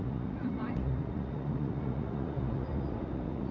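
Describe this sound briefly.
Steady urban outdoor ambience.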